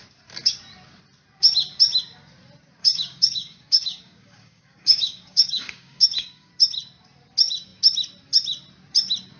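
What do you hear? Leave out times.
Caged crimson sunbird (sepah raja) calling: short, sharp, high chirps given in quick pairs and triplets, repeated dozens of times.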